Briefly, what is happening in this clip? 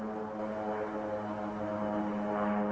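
Air Tractor AT-502B crop duster's PT6A turboprop and propeller passing low overhead.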